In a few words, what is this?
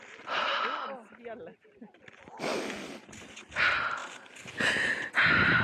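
breathing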